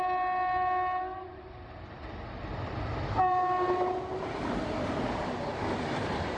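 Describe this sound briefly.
WAP-7 electric locomotive sounding its horn.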